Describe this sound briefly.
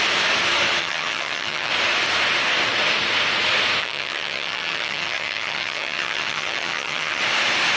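Pet food processing line machinery running: a steady, loud hiss of fans and motors.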